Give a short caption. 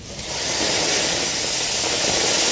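Ground firework fountain spraying sparks and flame.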